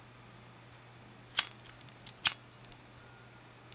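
Two sharp clicks a little under a second apart from a BIC disposable lighter being flicked, its flint wheel struck twice to light the flame.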